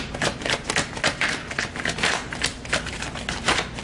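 Tarot deck being shuffled by hand: a quick, uneven run of card clicks and slaps.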